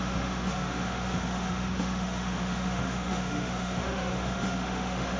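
Kubota L3901 tractor's three-cylinder diesel engine running steadily with an even hum while it powers the BH77 backhoe hydraulics digging a trench.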